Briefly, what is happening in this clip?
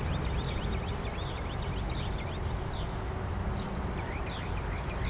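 Outdoor ambience of many birds chirping in short, quick falling calls, over a steady low background rumble.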